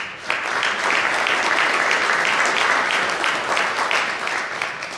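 Audience applauding. It starts suddenly and fades out after about five seconds, with one nearby person's claps standing out at about three a second.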